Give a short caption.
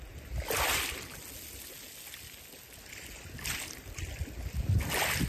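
Small waves washing up over a pebble beach, the water hissing through the stones in three surges.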